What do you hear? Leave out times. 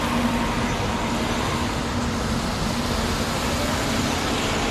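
Steady hum and rush of city traffic, even throughout, with a constant low hum underneath.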